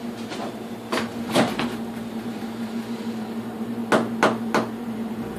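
A handful of sharp clicks and knocks from a refrigerator door being opened and handled: one group about a second in and another about four seconds in, over a steady hum.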